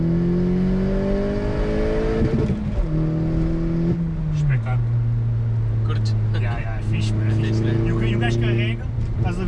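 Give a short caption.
Opel Corsa OPC's 1.6 turbo four-cylinder engine heard from inside the cabin while driving, its note falling and rising with the throttle.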